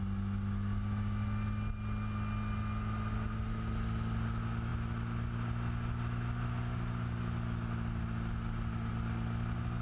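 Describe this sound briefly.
Sport motorcycle engine running at speed, recorded from a camera mounted on the bike, under a steady rush of wind and road noise.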